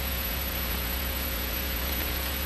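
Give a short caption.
Steady hiss with a low mains hum and a faint high-pitched whine: the empty audio track of an old videotape carrying no program sound.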